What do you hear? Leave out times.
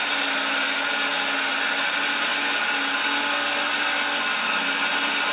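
Steady whine of a radio-controlled model Liebherr 956 excavator's electric-driven hydraulic pump, running without a break as the machine swings and moves its boom.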